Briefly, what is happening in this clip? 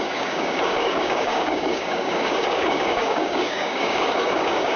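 Freightliner coal hopper wagons rolling past at close range.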